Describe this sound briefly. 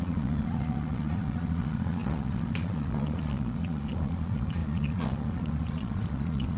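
A cat crunching dry kibble, with irregular sharp crunches throughout, over a steady low hum.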